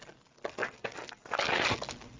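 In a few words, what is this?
card pack wrapper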